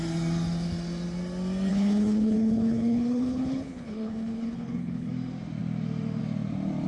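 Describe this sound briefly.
Motorcycles riding one after another through a hairpin bend, their engines falling and rising in pitch as the riders roll off and accelerate out of the curve.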